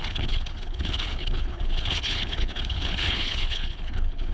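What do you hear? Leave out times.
A 1956 Mercedes-Benz 300 SL's 3.0-litre straight-six driving at road speed, heard from an outside-mounted camera with heavy wind rumble on the microphone.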